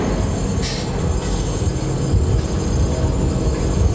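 Steady heavy rumble and rattle inside a tower crane's operator cab, with a brief hiss about a second in.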